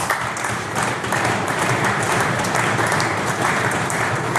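Applause from a group of seated legislators clapping their hands.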